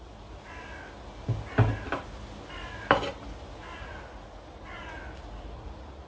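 An animal calling about four times, short pitched calls that fall slightly, roughly a second apart. A few sharp clicks and knocks come between the first calls, the loudest a little after two and a half seconds in.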